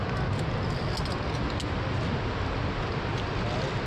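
Metal via ferrata carabiners clinking against each other and against the steel safety cable: a few sharp, light clicks over a steady rushing noise.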